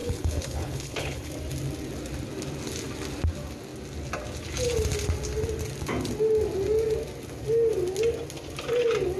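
Oil sizzling steadily in a frying pan around egg-coated beef-and-potato kababs, with a few sharp clicks of a metal spatula against the pan. From about four and a half seconds in, several short, wavering low-pitched calls sound over the sizzle.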